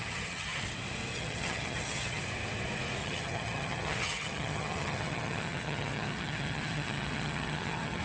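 A fire hose jetting water onto burning brush, a steady rushing hiss, over a steady low engine drone, with a few crackles from the fire.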